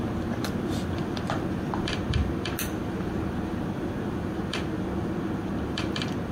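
Chopsticks clicking against a plastic bento lunch box as food is picked up: a scattering of light taps, grouped a couple of seconds in and a few more later, over quiet room tone.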